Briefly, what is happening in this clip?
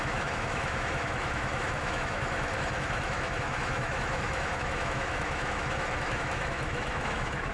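A vehicle engine running steadily under a broad hiss.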